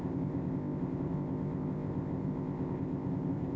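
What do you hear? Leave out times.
Steady cabin noise of a Boeing 737 in flight, heard from a window seat beside the engine: an even, deep jet-engine drone mixed with rushing air that holds unchanged throughout.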